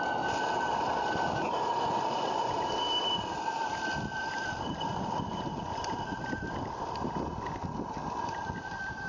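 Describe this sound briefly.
A 3/4-inch scale gas-fired live-steam Allchin traction engine running under steam and hauling a loaded ride-on trolley.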